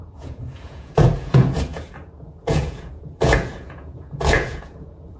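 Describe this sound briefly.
Kitchen knife slicing an onion on a wooden cutting board: a series of sharp knocks of the blade striking the board.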